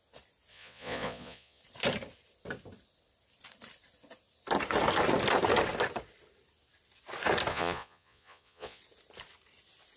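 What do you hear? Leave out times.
Footsteps and rustling through dry leaves and undergrowth.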